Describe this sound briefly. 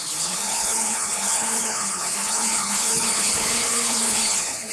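Pocket bike's small two-stroke engine revved in a quick series of blips.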